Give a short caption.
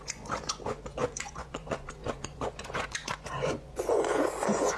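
Close-miked eating sounds of spicy braised beef bone marrow: chewing and biting with many small mouth clicks, broken by several louder, longer bursts as the marrow is sucked from the bone sections.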